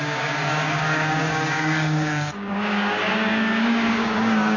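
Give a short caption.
Hill-climb race cars' engines at full throttle, one car after another, revving hard through the gears.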